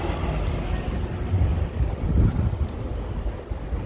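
Low rumbling handling noise on a handheld phone microphone carried while walking, with a few faint taps.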